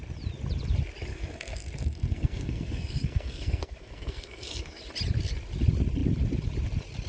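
Gusty wind buffeting the microphone: a low rumble that swells and drops unevenly, with a few faint, thin high chirps over it.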